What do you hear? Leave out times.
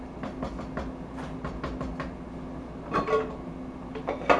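Wooden spoon stirring and scraping in a cast iron pot of beans, making a string of soft clicks and taps.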